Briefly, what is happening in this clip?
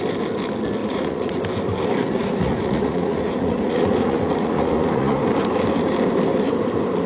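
Longboard wheels rolling on asphalt, a steady rumble that grows louder as the board picks up speed downhill.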